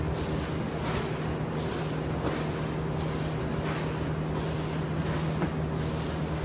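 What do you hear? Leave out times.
Automated packing line with a multihead weigher and bagging machine running: a steady mechanical hum under a fast, even train of short hissing clicks as the machine cycles.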